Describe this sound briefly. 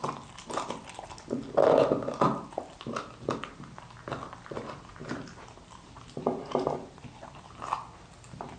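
A dog chewing and crunching on pork trotter bones: irregular gnawing with sharp cracks.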